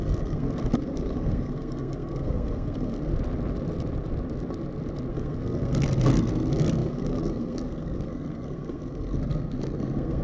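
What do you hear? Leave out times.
Wind rushing over the microphone of an action camera carried on a road bike in a fast-moving racing bunch, with road rumble and rattling clicks from the loosely mounted camera.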